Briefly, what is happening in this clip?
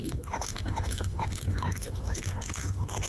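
A miniature schnauzer gnawing on a knotted white chew: faint, irregular crunches and clicks of its teeth on the chew.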